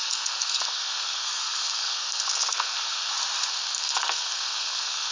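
A tit pecking at a mesh-bagged fat ball: a few small clusters of faint taps and clicks as its bill and claws work the netting, the last cluster a little louder, over a steady low hiss.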